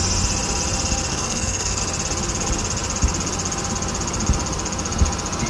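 Cicadas singing: a steady, high-pitched buzz that dims a little over the last few seconds.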